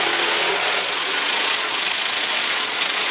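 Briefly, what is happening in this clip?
Many demolition derby cars' engines revving at once, their pitch rising and falling over a steady wash of noise, with scattered impacts as the cars ram one another.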